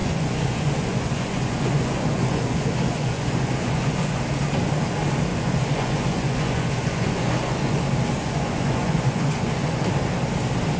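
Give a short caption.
Automatic syringe assembling line running, a steady mechanical noise with a low hum and no distinct strokes or clicks.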